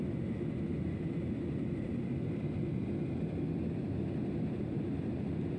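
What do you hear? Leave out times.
Airliner cabin noise in flight: the steady low rumble of the jet engines and rushing air, heard from a passenger seat.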